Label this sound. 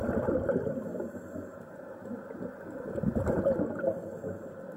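scuba bubbles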